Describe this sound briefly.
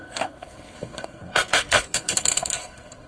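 Hand screwdriver driving a screw into a cordless drill's plastic housing: small irregular scratching and creaking ticks as the screw turns and pulls the housing halves together.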